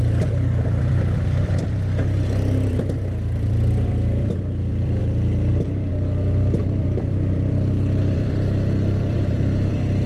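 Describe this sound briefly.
ATV engine running steadily at trail speed, with scattered knocks and rattles along the way.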